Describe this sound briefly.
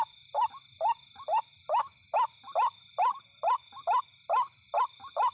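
White-breasted waterhen calling.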